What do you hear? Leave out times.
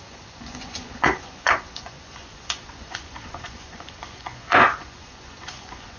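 Scattered small clicks and light knocks of epoxy-wet wooden spar pieces being handled and screwed together by hand.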